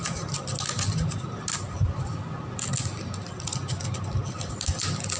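Scissors snipping off the excess ends of a ribbon ornament: faint, short, sharp snips at irregular intervals, with several close together near the end.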